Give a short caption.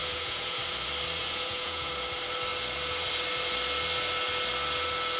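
Track-mounted wall saw running steadily, its motor whining at a constant pitch while the diamond blade cuts through a concrete wall.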